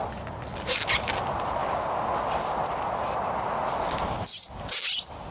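Plastic barrier tape ripped off its roll in short, zip-like pulls: about half a second in, twice in quick succession past the middle, and once near the end, the later pulls loudest. A steady background hiss runs beneath.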